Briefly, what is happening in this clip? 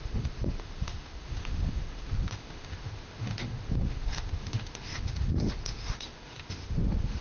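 Handling noise from an AR-15 rifle with a .22 conversion kit: a string of light metallic clicks and rattles from the rifle and its sling hardware, over low rumbling on the microphone.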